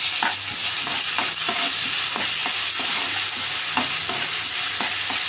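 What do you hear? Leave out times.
Chopped onions and cumin seeds frying in hot oil in a metal kadai, a steady sizzle throughout. In the latter part a spoon stirs the onions, scraping and clinking against the pan.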